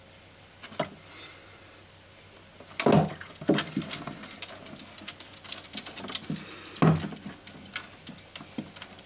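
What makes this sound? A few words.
water splash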